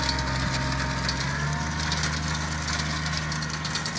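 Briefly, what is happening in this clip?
John Deere 2320 compact tractor's three-cylinder diesel running steadily while it pulls a plug aerator across the lawn.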